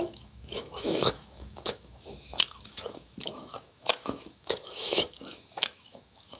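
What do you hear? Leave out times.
Close-miked eating of spicy instant noodles with chopsticks: chewing and biting with many short wet mouth clicks, and a few longer hissy slurps of noodles.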